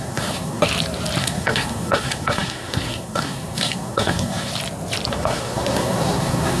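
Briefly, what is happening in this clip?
Pestle pounding and grinding grilled banana heart with chilli in an earthenware mortar (cobek): irregular sharp knocks against the bowl with wet squishing between them.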